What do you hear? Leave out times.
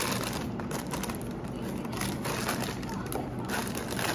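Paper wrapper of a McDonald's hamburger crinkling as it is picked up and peeled open, in irregular rustles and crackles.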